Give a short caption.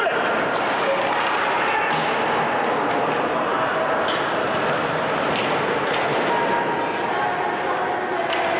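Ice hockey rink sound: voices of spectators and players talking and calling out, with repeated thuds and slams of the puck, sticks and bodies against the boards.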